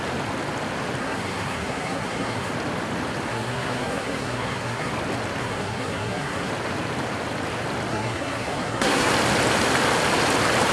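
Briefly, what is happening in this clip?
Water from a broken water main surging up through the street surface and flooding across the pavement: a steady rushing noise.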